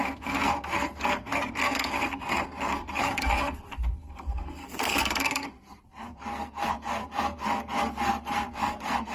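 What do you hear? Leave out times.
An arrow shaft end being squared by twisting it against the sandpaper of a 3D printed arrow squaring tool.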